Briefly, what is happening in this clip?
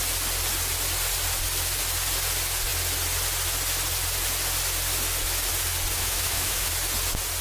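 Loud steady hiss and static with a low electrical hum underneath: the noise floor of a live camera's audio feed.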